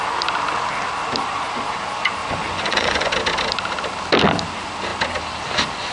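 One sharp, loud knock about four seconds in, over a faint outdoor background with scattered light ticks.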